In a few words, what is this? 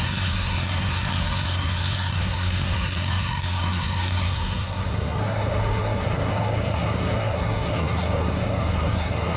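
tractor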